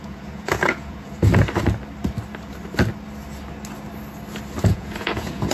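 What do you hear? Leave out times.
Oracle cards and their cardboard deck box being handled: scattered light taps and rustles, a few at a time.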